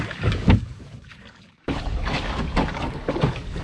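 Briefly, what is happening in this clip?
Small boat under way on open water: irregular splashing and knocking of water against the hull, with wind buffeting the microphone.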